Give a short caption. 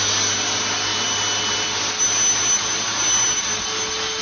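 Vacuum cleaner running through a Flowbee vacuum haircutting clipper, whose blades are driven by the vacuum's airflow, as it is drawn through the hair: a steady rushing with a high whine.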